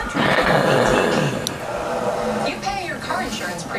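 A man's strained, groaning breath lasting about a second, just after the start: his reaction to the burn of a mouthful of ghost pepper cheese dip. Quieter voices and sound from a television carry on behind it.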